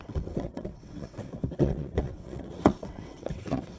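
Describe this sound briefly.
Rubber wiring grommet being pushed and worked into its hole in a vehicle's body by hand.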